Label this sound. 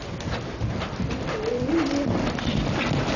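horse hooves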